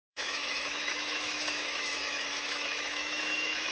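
Electric hand mixer running at a steady speed, its beaters whipping softened butter and granular sweetener in a stainless steel bowl: a steady motor whine over whirring. It starts abruptly about a third of a second in.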